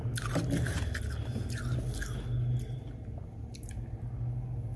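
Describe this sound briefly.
Packed freezer frost being scraped with a metal spoon and crunched in the mouth.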